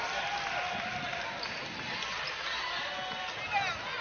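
Steady hum of an indoor arena crowd during live basketball play, with a ball being dribbled on the hardwood court.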